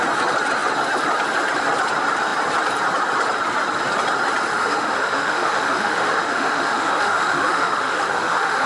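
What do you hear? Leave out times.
A 15-inch gauge steam-hauled passenger train running along the line, heard from beside its carriages: a steady rattle of wheels and carriages on the track.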